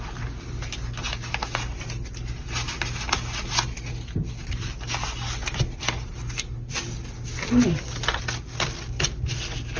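Paper dollar bills rustling and flicking as they are counted out by hand and laid down on a desk, in many quick irregular crackles, over a low steady hum.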